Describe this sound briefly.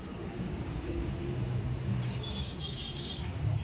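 Busy street and workshop ambience: background voices over a steady rumble of road traffic.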